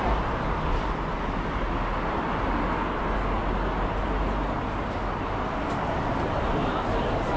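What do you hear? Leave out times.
Busy city street ambience: a steady traffic hum of passing cars, with passers-by talking.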